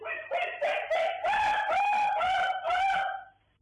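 A man screaming in pain after a stingray sting: a string of loud, drawn-out cries, short ones at first and then longer held wails, with a brief break near the end.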